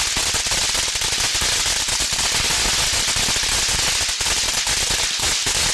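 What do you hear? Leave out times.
Heavyweight Fireworks Red Reign ground fountain crackling loudly and densely.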